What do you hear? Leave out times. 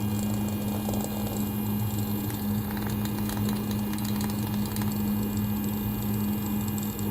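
A steady low electrical hum with a faint higher whine.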